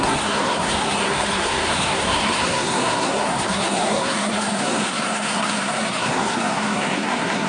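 A 1968 Pontiac GTO drag car's V8 engine idling steadily as the car rolls forward, loud and even, with a slight rise in level near the end.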